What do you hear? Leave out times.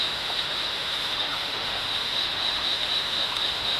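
River water running over rocks in a steady rush, with insects keeping up a continuous high, rapidly pulsing trill.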